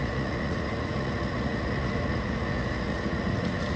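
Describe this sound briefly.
Steady hum and hiss of a running appliance, even throughout, with a few faint clicks as paper is handled.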